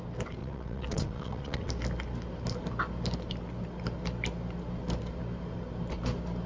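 A person chewing a mouthful of banana, with many small, irregular wet mouth clicks over a low steady hum.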